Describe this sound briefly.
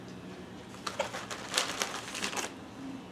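Snack packaging and a small plastic dip cup being handled, giving a few scattered crinkles and clicks.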